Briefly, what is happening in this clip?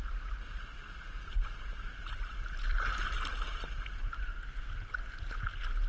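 Stream water sloshing and lapping against a camera riding at the water's surface as it drifts with the current.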